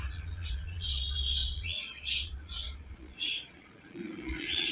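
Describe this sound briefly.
Small birds chirping in short, repeated calls.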